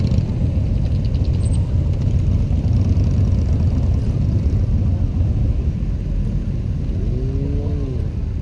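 Honda PCX scooter engine running with a steady low rumble as the scooter rolls slowly.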